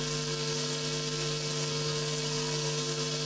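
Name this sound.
electrical hum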